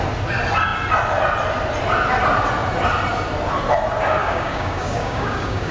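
Dogs barking, several short barks about a second apart, over the murmur of people talking and a steady low hum.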